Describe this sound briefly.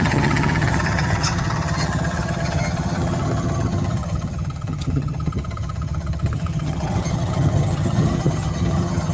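Captain 28 hp mini tractor's diesel engine running steadily while pulling a tine cultivator through the soil.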